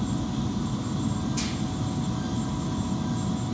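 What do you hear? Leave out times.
Steady machinery noise of airport ramp equipment.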